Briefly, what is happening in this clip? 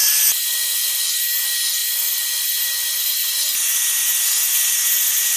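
Hot-air brush hair dryer blowing steadily: a continuous rush of air with a faint steady whine.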